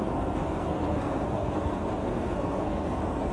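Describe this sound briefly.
A 1956 four-door car's engine running at low road speed, heard from inside the car with tyre and wind noise.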